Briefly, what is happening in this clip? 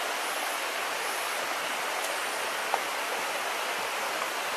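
Stream water pouring steadily over low rock cascades.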